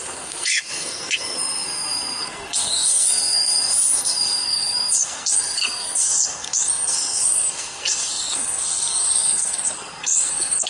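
Baby macaque crying: a run of short, very high-pitched squealing calls, each rising and then falling, repeated again and again. There is one sharp click about half a second in.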